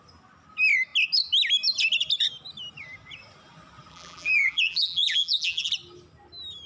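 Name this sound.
magpie-robin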